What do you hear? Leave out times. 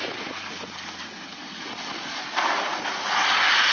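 Peugeot 205 rally car's engine revving up and down repeatedly as it is driven hard on a wet gravel track.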